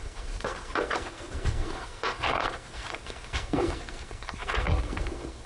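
Irregular clicks, knocks and rustling scrapes of tools and small objects being handled and set down, in no steady rhythm.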